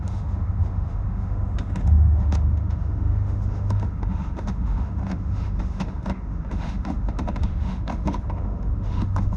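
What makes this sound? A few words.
hand tools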